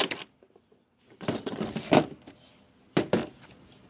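Metal clinks and knocks as old and new dog-bone engine mounts are handled and turned over, knocking against each other and the tools: one just after the start, a run of them around the two-second mark, and another about three seconds in.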